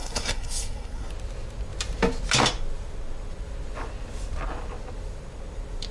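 Aluminium bottom case of a 13-inch unibody MacBook Pro being lifted off by hand after its screws are out: a few light clicks and taps, with one sharper knock about two seconds in.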